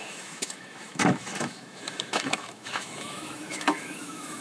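Knocks and taps on SUV interior panels lined with sound-deadening mat. One loud knock comes about a second in, with lighter taps and clicks around it and a faint steady hum in the second half.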